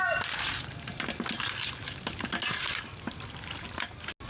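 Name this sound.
rooster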